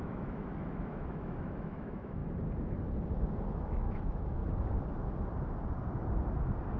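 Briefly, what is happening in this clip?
Wind buffeting the microphone over surf at the reef, a steady low rumble.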